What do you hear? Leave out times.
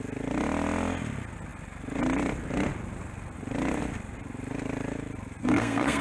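KTM 500 dirt bike's single-cylinder four-stroke engine being ridden hard off-road, revving up in several sharp throttle bursts and dropping back between them.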